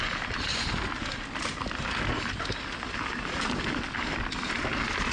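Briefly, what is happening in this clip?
Mountain bike riding down a dirt singletrack: tyres rolling over dirt and roots, with frequent knocks and rattles from the bike over bumps, and wind rushing over the GoPro's microphone.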